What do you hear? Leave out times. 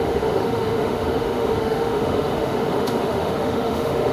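Small airbrush compressor running with a steady hum.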